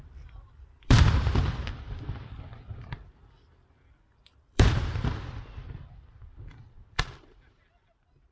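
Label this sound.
fireworks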